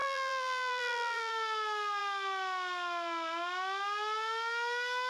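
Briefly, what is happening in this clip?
Motoruch MSS-1 vehicle alarm siren wailing. It holds its top pitch.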